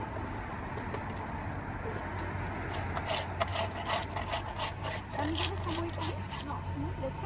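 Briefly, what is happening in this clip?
Ice being shaved by hand with a scraper for a minuta.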